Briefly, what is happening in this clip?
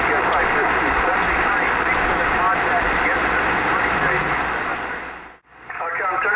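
Single-sideband voice on a 144 MHz amateur radio contact: talk.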